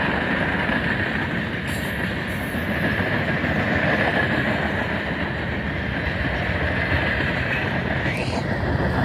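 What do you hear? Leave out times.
Freight train cars rolling past close by: a loud, steady rumble of steel wheels on the rail.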